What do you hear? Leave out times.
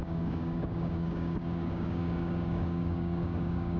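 Mercury 25 hp two-stroke outboard motor running at a steady cruising speed, pushing the boat under way.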